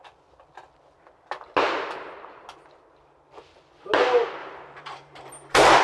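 Shotgun reports: two quieter gunshots with echoing tails about one and a half and four seconds in, then a much louder, heavier shot from the side-by-side hammer gun near the end. A few light clicks come first as the gun is loaded and handled.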